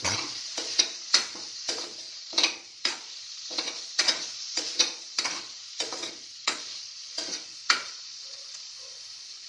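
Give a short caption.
Cottage cheese cubes frying in oil in a pan and being stirred.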